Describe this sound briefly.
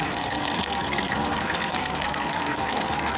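Water trickling steadily into a garden pond, a continuous soft splashing with small drips throughout.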